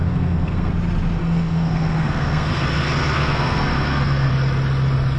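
A vehicle engine running steadily with road and wind noise. The engine note drops in pitch about halfway through and again a little later as the revs fall.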